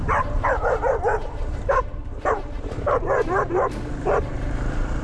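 Dog barking rapidly at a motorcycle, about a dozen sharp barks in quick runs that stop a little past halfway, over the steady low running of a Royal Enfield Himalayan's single-cylinder engine.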